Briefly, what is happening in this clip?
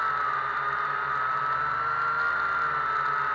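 Quadcopter drone's electric motors and propellers whining steadily, close-up from a camera mounted on the drone itself, while it climbs and hovers; the pitch wavers slightly as the motors adjust.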